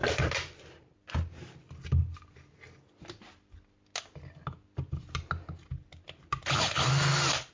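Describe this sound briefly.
Power drill-driver running in short bursts, backing screws out of an old Makita 9069 angle grinder's gear housing, with clinks and knocks of metal parts being handled in between.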